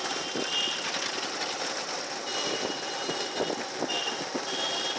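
Vehicle engine running with a steady rattle as it moves slowly through street traffic. Brief high-pitched beeps come several times over the din.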